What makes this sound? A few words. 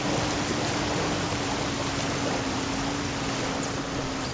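motorboat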